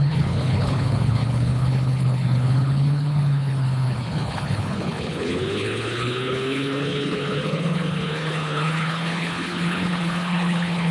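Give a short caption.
4x4 SUV engines, a Jeep Grand Cherokee and a Lada Niva, revving hard while driving through deep mud and up a muddy slope.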